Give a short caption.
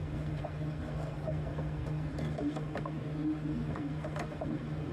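Light clicks and knocks as a drill bit sharpener's collet block is handled and set onto the sharpener's metal table, a handful of separate taps, over a steady low hum.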